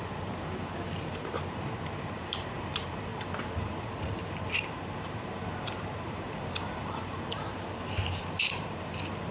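Scattered wet mouth clicks and smacks of a person biting and chewing soft ripe mango, with one louder smack late on, over a steady background hiss.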